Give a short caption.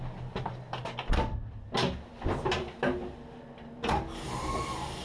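Irregular sharp knocks and clunks from a crew member moving about and handling things in a standing railcar's cab, over the steady hum of the car's equipment.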